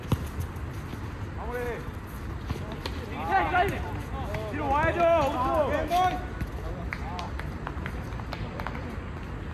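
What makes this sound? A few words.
players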